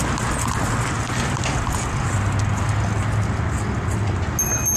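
Outdoor street ambience with a few scattered sharp clicks. Near the end a thin, high, steady tone sounds for about a second.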